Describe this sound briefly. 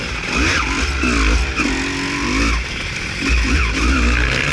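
Honda CR250R two-stroke motocross bike being ridden off-road, its engine revving up and dropping back several times as the rider works the throttle, with wind rumbling on the microphone.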